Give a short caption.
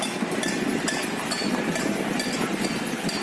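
Many people on the surrounding balconies and rooftops clapping and banging metal plates and utensils, with bells ringing. The result is a dense, continuous clatter of claps and metallic clinks, with short ringing tones through it.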